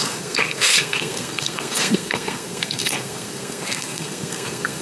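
Dog chewing and biting on a toy: irregular soft clicks and crunches of teeth on the toy, with one louder short burst of noise about a second in.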